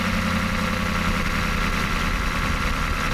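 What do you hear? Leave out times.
Ford 6.9 L IDI V8 diesel idling steadily just after starting, on a freshly replaced and bled injection pump.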